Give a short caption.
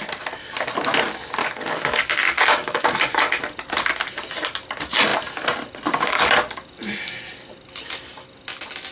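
Hands working an action figure free of its plastic packaging: an irregular run of clicks, crackles and rustles of stiff plastic and cardboard, coming in uneven bursts.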